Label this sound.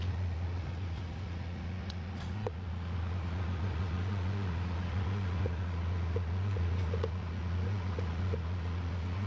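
motor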